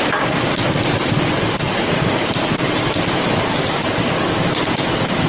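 Real wood fire in a fireplace crackling faintly, with small sharp pops and snaps at irregular intervals, a slightly louder one near the start.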